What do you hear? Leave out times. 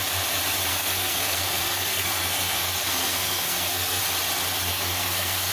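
OV-10 Bronco's Garrett T76 turboprop engine running on the ground with its propeller turning, during an engine trim run.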